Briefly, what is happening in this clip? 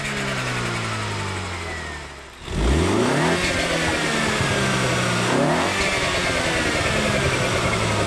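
Mini F56 John Cooper Works 2.0-litre turbocharged four-cylinder revved repeatedly in short throttle blips, each rising sharply and falling back to idle, heard from a microphone in the engine bay.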